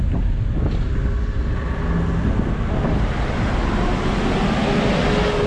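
Road and engine noise from travelling in city traffic, with wind on the microphone. A faint engine note rises and a hiss like passing tyres swells in the second half.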